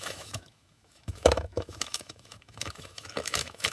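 Clear plastic packaging crinkling and rustling as it is handled and pulled open, in irregular crackles with a short pause about a second in and one louder crackle soon after.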